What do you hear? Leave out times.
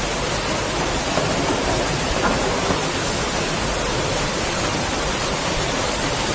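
Steady, even hiss of background noise with a faint low hum underneath, unchanging throughout.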